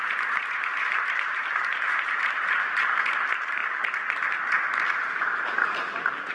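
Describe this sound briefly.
Audience applauding steadily.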